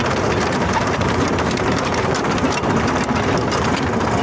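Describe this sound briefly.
An engine running steadily under load with a fast, even mechanical rattle.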